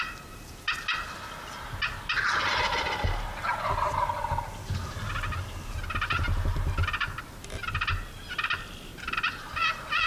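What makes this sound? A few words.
turkey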